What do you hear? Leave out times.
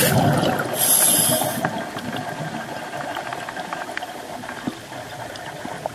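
A scuba diver breathing through a regulator underwater: a slow cycle of bubbling rumble and a short high regulator hiss, five breaths in all.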